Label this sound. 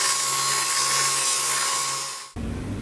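disc sander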